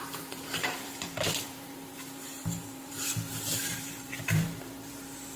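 A few irregular knocks and light clatter as a switch-mode power supply circuit board is handled, turned over and set down on a wooden workbench; the loudest knock comes about four and a half seconds in.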